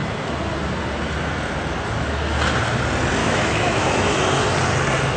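Street traffic: a steady hum of city traffic, with a vehicle passing that grows louder from about two and a half seconds in and fades again.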